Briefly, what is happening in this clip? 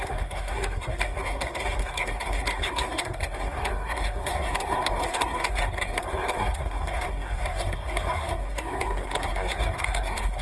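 Class 3 off-road race truck driving at speed on a rough dirt track: the engine runs steadily under a heavy rumble of tyre and road noise, with constant rattling and knocking from the chassis over the bumps, heard onboard.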